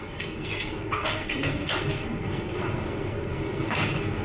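Handling noises of unpacking a folding bicycle: scattered short rustles and clicks of cardboard and foam packaging being pulled off the frame, with a sharper knock about four seconds in.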